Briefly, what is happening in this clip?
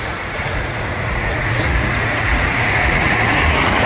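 A road vehicle passing by on the street.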